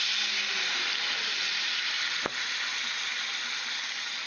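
Grappa splashed into a hot enameled Dutch oven over browned pork loin in olive oil and butter, sizzling loudly as the liquor hits the hot fat, then slowly dying down. A single sharp click about two and a half seconds in.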